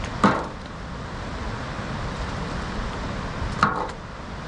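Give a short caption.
Steady rushing of a river, with a few sharp knocks spread through it, like sticks of wood striking.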